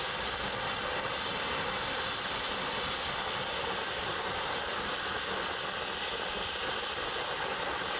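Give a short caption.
Dry ice blaster jetting compressed air and dry ice pellets against bronze metalwork to strip old paint: a loud, steady hiss that holds unbroken throughout.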